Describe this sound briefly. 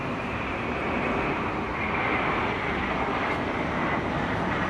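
Formation of military jets flying past.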